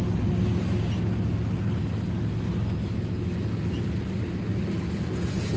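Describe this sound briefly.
Freight train cars rolling past at close range: covered hoppers, tank cars and autoracks, with an even rolling rumble and occasional sharp clicks and squeals from the wheels on the rail.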